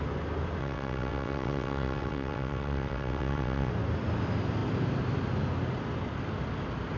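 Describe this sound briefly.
Steady low rumble of vehicle engines, growing gradually louder.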